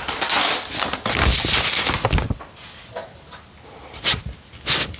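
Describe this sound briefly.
Handling noise from a hand-held camera and a plastic card.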